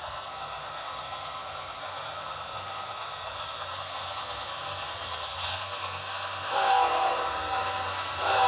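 Sound-equipped model diesel locomotive played through its small onboard speaker: a steady engine hum with hiss, then two horn blasts near the end.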